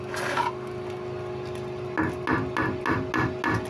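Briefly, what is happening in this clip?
Hammer driving nails into a wooden board.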